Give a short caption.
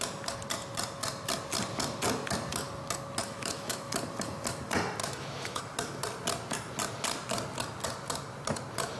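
Metal wire whisk beating a thick cream mixture in a ceramic bowl, its wires clicking against the bowl.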